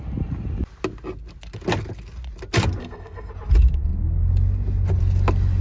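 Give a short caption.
Keys jingling and clicking at the ignition of a Honda kei van.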